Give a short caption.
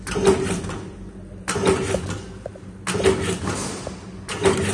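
Roll-to-sheet cross cutting machine running over a steady motor hum.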